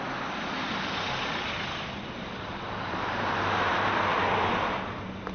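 Road traffic noise that swells to its loudest about three and a half to four and a half seconds in, then fades.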